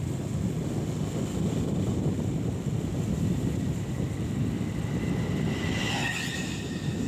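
Wind rushing over the microphone and road rumble from a vehicle in motion, steady throughout. About six seconds in, a brief higher-pitched hiss and whine, as an oncoming motorcycle passes.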